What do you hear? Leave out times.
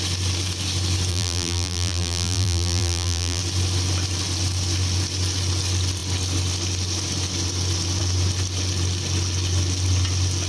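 Marinated chicken pieces sizzling steadily in a wok, frying in their own fat and marinade without added oil, over a constant low hum.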